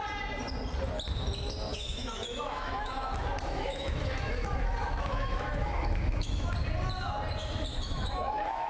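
Basketball being dribbled on a hardwood gym floor and sneakers squeaking during play, with players and spectators shouting, all echoing in a large gym.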